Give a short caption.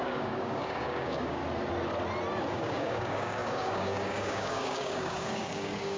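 A field of Pro Late Model stock cars racing on an oval, several V8 engines running loud at once. Their pitch rises and falls as the cars pass and come off the corners.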